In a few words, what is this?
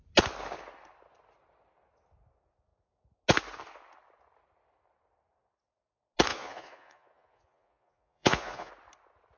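pistol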